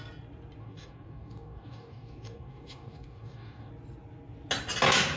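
A metal T-handle spark plug wrench clinks once with a short ring on the engine. After that there is only a low steady hum, until a loud scraping, rustling noise lasting under a second near the end.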